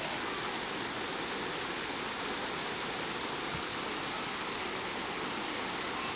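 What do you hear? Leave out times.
Fast-flowing hot-spring creek rushing over a small waterfall into a pool: a steady, even rush of water.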